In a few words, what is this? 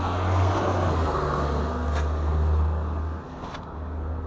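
road traffic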